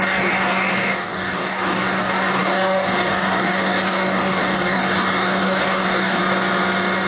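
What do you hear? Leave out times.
Spindle of a Newing Hall Pantocut CNC machine running steadily as its small cutter carves Portland stone, a constant whine over the grinding of the bit.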